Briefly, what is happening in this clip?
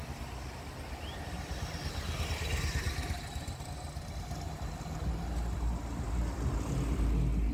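Road traffic on a busy town street: cars driving past close by.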